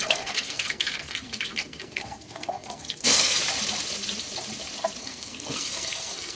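Wood fire crackling under the pan, then about three seconds in, wet chopped raw papaya hits the hot pan and sizzles loudly. The sizzle slowly dies down and rises again briefly about two and a half seconds later.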